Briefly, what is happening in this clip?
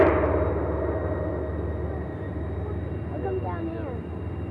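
Steam whistle of Nickel Plate Road 765, a Lima-built 2-8-4 Berkshire steam locomotive, blowing a chord of several tones from across the valley.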